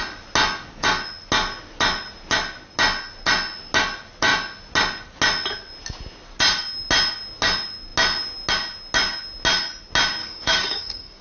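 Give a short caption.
Blacksmith's hand hammer striking a red-hot bar on an anvil, drawing out a taper.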